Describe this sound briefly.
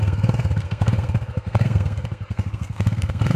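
Motorcycle engine running under uneven throttle as the bike rides off over rough ground.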